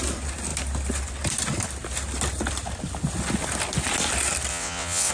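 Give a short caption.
Cut branches dragged through dry brush.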